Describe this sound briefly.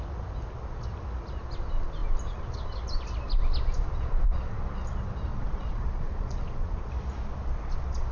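Riverside ambience.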